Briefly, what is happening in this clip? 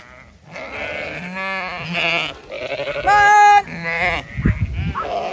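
Zwartbles ewes bleating repeatedly: four loud bleats stand out, with fainter ones between them.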